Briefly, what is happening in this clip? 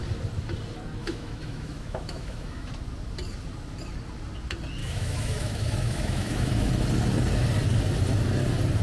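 Street traffic running close by.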